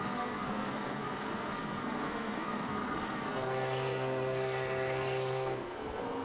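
A steady mechanical drone with rushing noise. About three and a half seconds in it gives way to one long ship's horn blast, a steady low note held for about two seconds.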